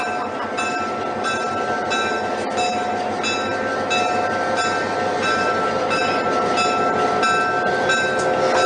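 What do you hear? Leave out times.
EMD SW8 switcher locomotive rolling past slowly with its train of coaches.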